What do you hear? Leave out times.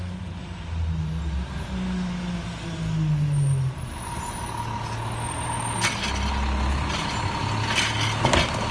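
Autocar automated side-loader garbage truck pulling up and running its engine at raised revs while its hydraulic arm grabs, lifts and dumps curbside carts, with a steady whine. Several sharp bangs come as the carts are shaken out into the hopper, and air brakes hiss.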